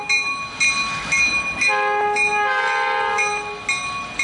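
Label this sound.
diesel locomotive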